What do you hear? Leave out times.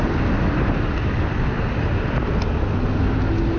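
Steady wind rush and road rumble on a body-worn action camera's microphone while riding an electric moped along a paved path, with a few short, faint tones now and then.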